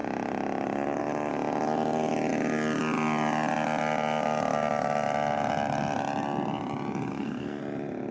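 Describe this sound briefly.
DLE 55 single-cylinder two-stroke petrol engine of a large radio-controlled Tiger Moth biplane running at flying power.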